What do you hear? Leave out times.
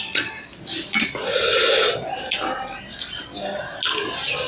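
Close-up eating sounds of rice and curry eaten by hand: wet chewing and smacking of the mouth, with several sharp lip-smack clicks.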